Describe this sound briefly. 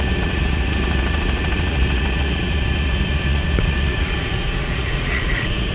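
Bell 429 twin-turbine helicopter heard from inside its cockpit on approach: a steady deep rotor beat under a high turbine whine with steady tones.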